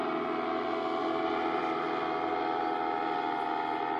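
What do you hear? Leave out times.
Paramotor engine and propeller running at full power through the takeoff and climb.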